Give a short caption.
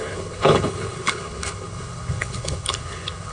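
Small clicks and knocks of a head cement bottle being handled and opened.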